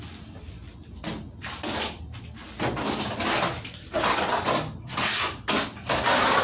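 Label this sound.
plastering trowel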